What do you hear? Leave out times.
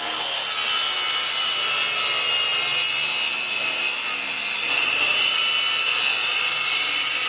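Handheld circular saw running at full speed with a steady whine.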